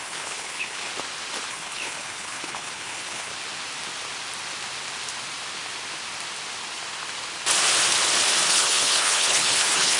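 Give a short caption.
Steady rain hiss.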